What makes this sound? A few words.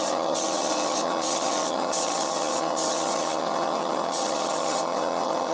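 spray gun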